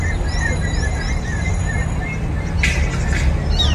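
Small birds chirping over and over in short chirps that glide up and down, over a steady low rumble. A brief hiss comes about three seconds in.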